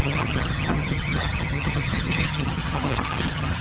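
Steady wind rushing over the microphone on an open boat at sea, a dense even hiss heaviest in the low end.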